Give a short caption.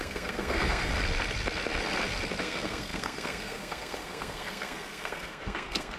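Mountain bike being ridden: a steady low rumble of tyres and air on the bike-mounted microphone, with frequent short knocks and rattles from the bike over bumps.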